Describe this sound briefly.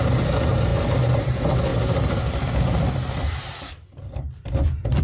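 Power drill boring holes with bits that are dull. It runs in two goes.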